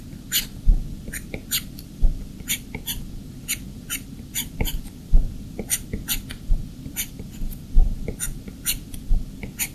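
Stylus tip tapping and stroking on the glass screen of a 12.9-inch iPad Pro, in short irregular ticks and scratches a few times a second, with a few dull low knocks among them.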